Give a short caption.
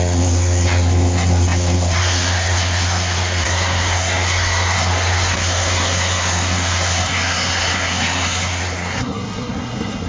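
Upholstery extractor running: a steady low motor hum with a hiss of spray and suction as the wand is worked over a cloth car seat. The sound shifts in tone several times as the wand moves over the fabric.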